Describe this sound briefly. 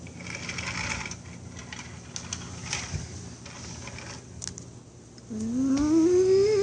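A child's voice making a jet takeoff sound.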